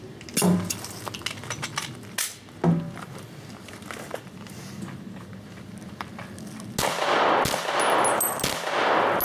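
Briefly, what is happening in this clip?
Gunshots from a shooter working through a course of fire.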